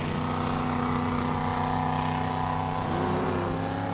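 Racing powerboat engines running at speed, a steady drone of several pitches held at a constant level.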